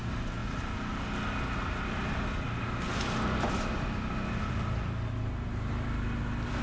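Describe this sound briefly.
Side-by-side UTV engine running steadily as it drives along a dirt trail, with a few short sharp clicks along the way.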